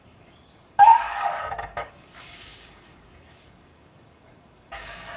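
Felt-tip marker drawing lines along a ruler on a painted board: a loud scratchy stroke with a squeak about half a second in, then two quieter scratchy strokes.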